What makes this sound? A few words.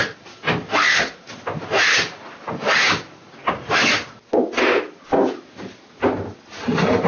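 hand plane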